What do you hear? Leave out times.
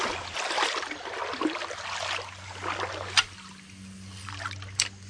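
Water sloshing and splashing from someone wading through a shallow creek. It comes in uneven surges.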